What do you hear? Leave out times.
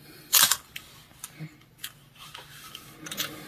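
Plastic Lego pieces being handled.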